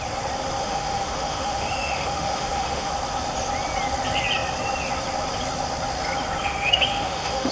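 Forest ambience: a steady insect drone with scattered short bird chirps. The chirps come in a cluster about halfway through and again near the end.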